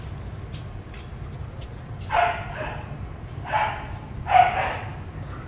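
Baby macaque giving three short, high-pitched cries while it feeds from a milk bottle, about two and a half, four and nearly four and a half seconds in.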